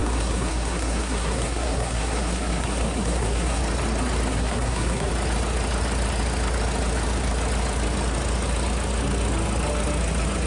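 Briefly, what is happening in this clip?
Vintage Caterpillar crawler tractor engine idling steadily with a deep low rumble.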